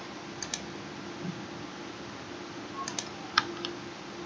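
Scattered single clicks of a computer mouse button, some in quick pairs, over a faint steady hum.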